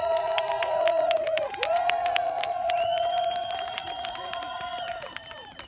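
A group of young players clapping their hands out of step with each other, with long, held cheering shouts over the claps; both are loudest in the first half and ease off later.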